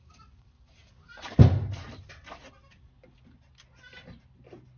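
Boer goat doe in labor giving one loud, short straining cry about one and a half seconds in, followed by a few fainter grunting sounds as she pushes.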